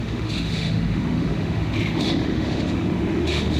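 Distant, steady low rumble of an Airbus A320-216's CFM56 jet engines passing overhead, with birds chirping briefly three times.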